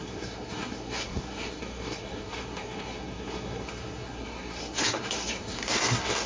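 Close-up chewing of potato chips with small crunches and mouth clicks, then loud crinkling rustles of a paper sandwich wrapper being handled, about five seconds in and again for about a second near six seconds.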